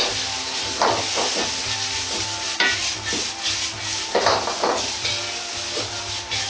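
Bean sprouts, chikuwa and vegetables sizzling in oil in a Chinese wok as they are stir-fried, with a metal ladle scraping and tossing them against the wok several times.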